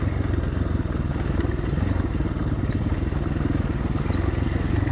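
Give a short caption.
690 cc single-cylinder enduro motorcycle being ridden off-road, its engine running under load and rising and falling in pitch with the throttle, over a steady rush of wind and road noise.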